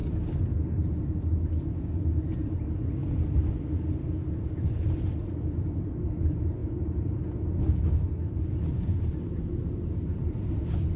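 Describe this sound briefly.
Car driving, heard from inside the cabin.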